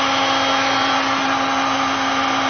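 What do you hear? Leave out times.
Electric heat gun switched on over wet epoxy resin.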